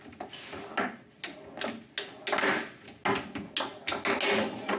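Foosball table in fast play: the ball and the players' figures knocking and clacking in irregular sharp hits, the loudest about halfway through.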